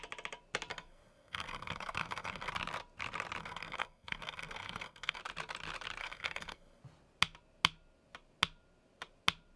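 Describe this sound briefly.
Typing on a stock Keychron Q1 aluminium mechanical keyboard with Tecsee Ice Candy linear switches and PBT keycaps. First come a few separate key presses.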